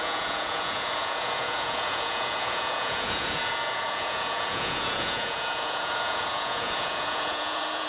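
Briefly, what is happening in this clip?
Evolution EVOSAW380 dry-cut chop saw running at speed with a steady motor whine while its toothed blade cuts through steel threaded rod.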